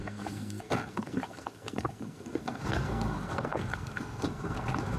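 Knocks and clatter of someone moving about in an inflatable dinghy, then its small outboard motor starting on the first pull about three seconds in and running at a steady low idle.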